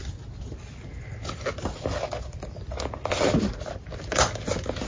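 Leather strap and bag being handled, with scattered small rubbing noises, then a sharp metal click about four seconds in as a snap hook clips onto the bag's ring.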